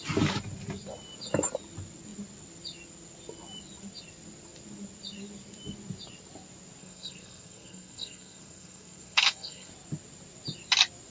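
Night-time chirping of small wild animals: a steady high-pitched drone with short chirps repeating about once or twice a second, under a low hum. A few sharp knocks cut in, the two loudest about two-thirds of the way through.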